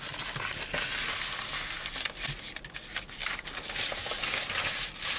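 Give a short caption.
Sheets of newspaper rustling as they are unfolded, spread and smoothed flat by hand over a small table, with many small crackles of the paper.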